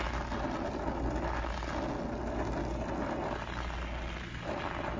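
Oxyacetylene torch flame hissing steadily while it heats a copper pipe joint for brazing.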